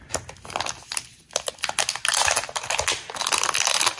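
Clear plastic resealable bag crinkling as fingers pull it open: a few light ticks at first, then dense crinkling from about one and a half seconds in.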